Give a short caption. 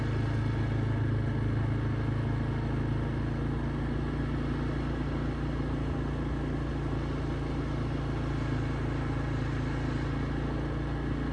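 Kymco MXU 300 ATV's single-cylinder four-stroke engine running while the quad is ridden.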